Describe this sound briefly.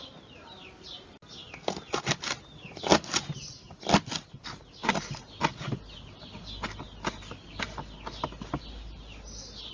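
Kitchen knife chopping fresh herbs on a wooden cutting board.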